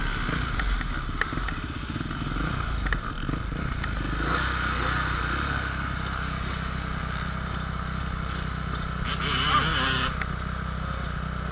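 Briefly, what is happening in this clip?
Yamaha YZF450F four-stroke single-cylinder motocross engine running at low revs and idling.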